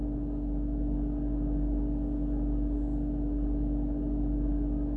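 Steady low hum holding one constant pitch, with faint background hiss.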